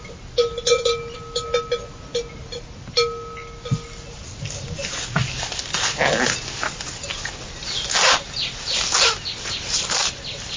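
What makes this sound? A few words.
bell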